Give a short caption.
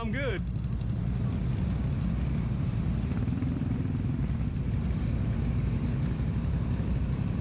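Honda Rubicon ATV's single-cylinder engine running steadily close to the microphone, a loud low hum that holds the same pitch. A few short shouted voices break in over it.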